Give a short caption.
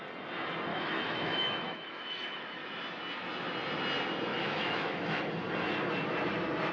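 Boeing 747-400F freighter's four Rolls-Royce RB211 turbofans running at taxi power as it moves off after landing: a steady jet roar with a high whine that slowly falls in pitch.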